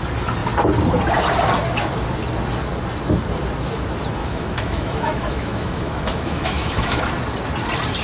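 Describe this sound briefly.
River water splashing and sloshing in irregular bursts around a small boat, as water is scooped and poured over the side, over a steady low rumble.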